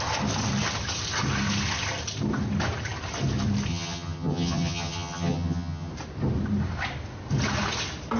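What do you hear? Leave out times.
Clothes being washed by hand in a basin: water splashing and sloshing in uneven surges as the wet laundry is rubbed and wrung.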